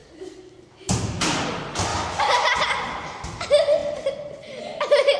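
A loud thump about half a second in as a RipStik caster board and its rider come down on a hard hallway floor, followed by continued clatter and raised voices.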